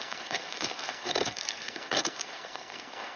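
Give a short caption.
Dry, resinous pine-root splinters (fatwood) being snapped and split by hand.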